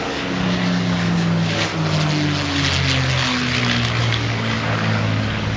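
P-51D Mustang's Packard-built Merlin V-12 engine and propeller running at display power during aerobatics, with a steady drone whose pitch shifts up and down as the plane turns. A rougher, raspier edge comes in about two to four seconds in.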